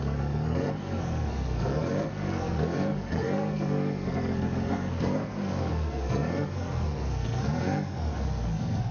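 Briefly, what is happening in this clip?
Turbocharged air-cooled VW Beetle flat-four engine running as the car drives slowly, its revs rising and falling with the throttle.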